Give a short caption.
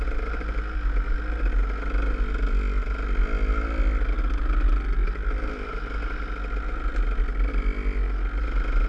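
Kawasaki KDX200's single-cylinder two-stroke engine running under way on a grass trail, its pitch rising and falling as the throttle is worked, with heavy wind rumble on the camera microphone.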